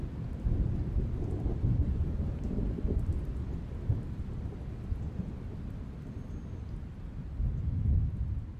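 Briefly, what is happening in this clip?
Thunderstorm.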